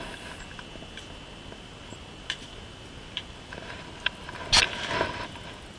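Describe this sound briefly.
Scattered clicks and knocks of gear and fish handling as a lake trout is brought up through an ice hole and lifted out.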